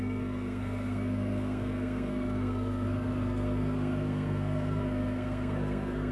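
Outboard motor of a small wooden fishing boat running steadily at cruising speed, a constant hum that holds one pitch, with the wash of water along the hull.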